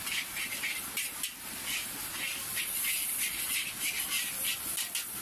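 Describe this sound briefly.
Metal spatula clanking and scraping against a wok in rapid clusters of clinks, as flat rice noodles are stir-fried in hot oil over a gas burner. Under it runs a steady sizzle and hiss from the frying and the burner.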